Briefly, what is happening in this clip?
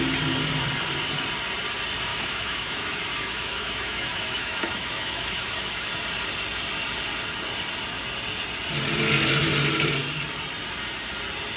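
Steady hiss and hum of tofu-shop machinery.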